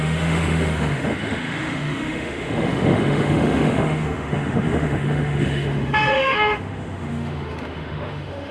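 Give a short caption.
Motor vehicle engine running steadily while driving slowly.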